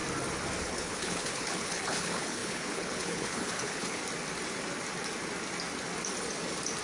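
Taro root sticks sizzling steadily as they fry in hot oil in a wok, with a few faint light clicks over the sizzle.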